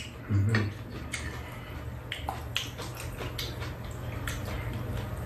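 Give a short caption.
Metal spoons clinking lightly against ceramic soup bowls, with wet slurping of soup as two people eat.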